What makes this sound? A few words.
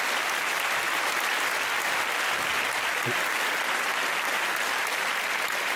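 applause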